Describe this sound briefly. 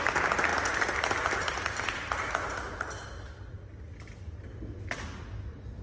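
Audience applauding after a piano piece.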